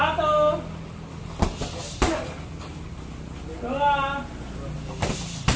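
Strikes landing on hanging heavy punching bags: four sharp hits in two pairs, the first pair about one and a half seconds in and the second near the end. Two short shouted calls come between them over a steady low hum.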